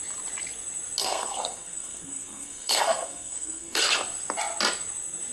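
Flat metal spatula scraping and stirring masala-coated pork against a black iron kadai, about four scrapes, the loudest about three and four seconds in.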